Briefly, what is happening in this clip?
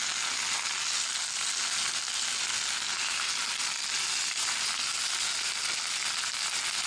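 Steak, bell pepper strips and cherry tomatoes frying in a stone-coated frying pan: a steady sizzle of fat and juices.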